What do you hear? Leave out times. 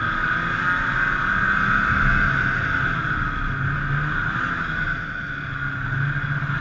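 Snowmobile engine running at speed, its pitch rising and falling as the throttle changes, under a steady high whine.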